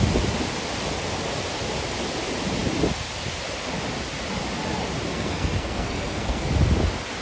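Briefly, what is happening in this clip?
Låtefossen waterfall and the white-water rapids below it, a steady rushing of falling and churning water.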